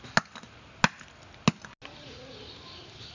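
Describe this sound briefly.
A hammer breaking lumps of charcoal on the ground.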